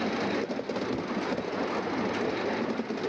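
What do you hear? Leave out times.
5-inch gauge miniature steam locomotive hauling a ride-on train along a raised track: a steady, continuous rattle of the small wheels on the rails together with the running locomotive.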